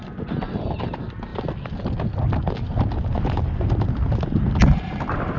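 Hoofbeats of a ridden horse or mule moving fast on a gravel road, a quick run of hoof strikes on loose stones.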